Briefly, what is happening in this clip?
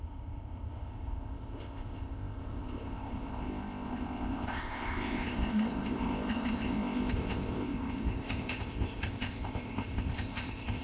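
Indian Railways express trains passing on the tracks, their wheels clattering over the rail joints, with the noise building as a train draws near.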